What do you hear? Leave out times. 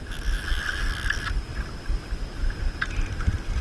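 Shallow water sloshing around a wading angler's legs, with a steady low wind rumble on the microphone.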